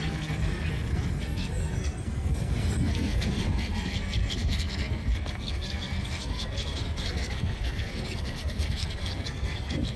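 A large flock of gulls calling, many short cries overlapping throughout, over a steady low rumble.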